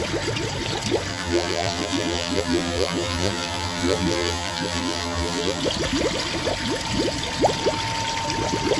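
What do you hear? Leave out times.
Water pouring out of clear plastic pipes into plastic tubs, with constant gurgling and bubbling.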